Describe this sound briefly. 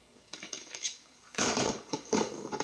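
A kitchen knife cutting fruit on a plastic cutting board, faint with a few small taps.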